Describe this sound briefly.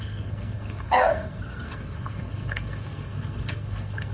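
A bully-breed dog being dosed by oral syringe.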